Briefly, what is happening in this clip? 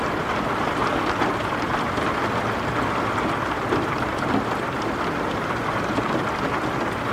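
Steady rain falling, faint, an even hiss with scattered ticks of individual drops.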